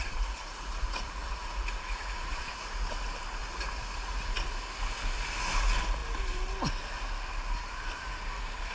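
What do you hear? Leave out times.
Wind buffeting the camera microphone over the steady hiss and splash of surf and water around a surfski being paddled through small breaking waves.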